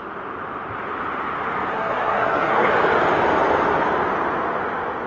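Land Rover Discovery 5 driving past on an asphalt road. Its road noise swells to a peak about three seconds in, then fades as it goes by.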